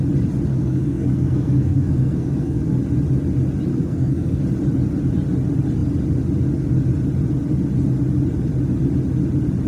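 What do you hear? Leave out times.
Airliner cabin noise in flight: the steady low drone of the engines and airflow heard inside the passenger cabin, even and unchanging.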